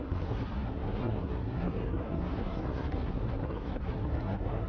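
Heavy wind buffeting the microphone at the open doorway of a moving local passenger train, over the steady low running noise of the train crossing a steel truss bridge.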